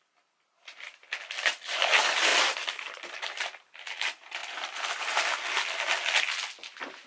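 Gift-wrapping paper crinkling and rustling as a wrapped present is torn open and handled, starting about half a second in.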